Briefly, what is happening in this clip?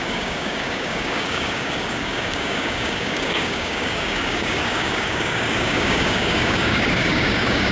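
Muddy floodwater rushing down a concrete storm-drainage channel.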